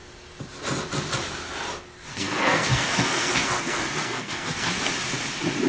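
Fiberglass cloth rustling as hands slide and smooth it against the inside of a wooden canoe hull. A short rustle comes about half a second in, then a continuous hissing swish of cloth from about two seconds in.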